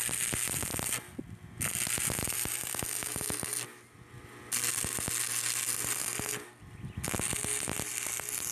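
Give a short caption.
Stick (arc) welding on steel plate.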